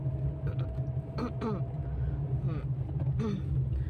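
Steady low rumble of a car's engine and tyres, heard from inside the cabin while driving. A faint steady high tone fades out about two and a half seconds in.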